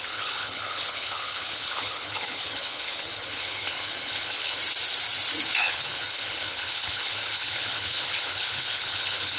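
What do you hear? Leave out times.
Chopped onion frying in hot oil in a nonstick kadhai: a steady sizzling hiss with occasional sharp pops.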